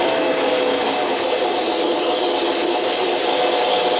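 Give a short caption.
O-gauge model trains rolling on three-rail track, a continuous running noise of wheels and motors.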